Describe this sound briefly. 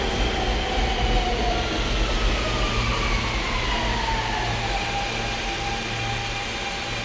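New York City subway N train pulling into the station.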